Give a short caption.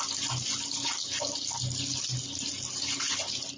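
Water running from a tap into a sink during handwashing.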